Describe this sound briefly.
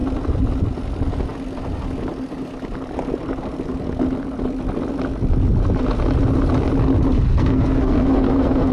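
Electric mountain bike riding a trail: the steady hum of its drive motor over rumble from wind on the microphone and tyres on the ground.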